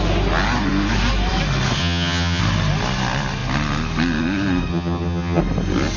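Motocross bike engines revving, rising and falling in pitch.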